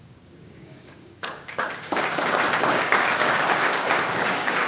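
Audience applauding: many people clapping, starting about one and a half seconds in after a near-quiet start and carrying on steadily.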